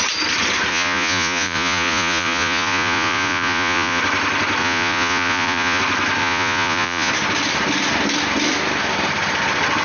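A Shtenli 1900 walk-behind tractor's single-cylinder petrol engine is pull-started and catches at once, then runs steadily in neutral. It runs evenly with no extraneous noise from the gearbox.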